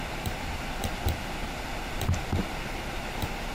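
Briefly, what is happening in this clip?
Irregular clicking of a computer mouse and keyboard, some clicks with a soft low thump, over a faint steady background hum.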